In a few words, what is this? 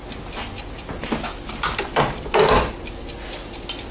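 stand mixer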